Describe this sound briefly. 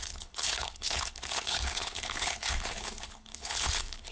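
The foil wrapper of a 2020 Select football card pack crinkling in the hands as it is torn open and the cards are pulled out, a dense run of crackles.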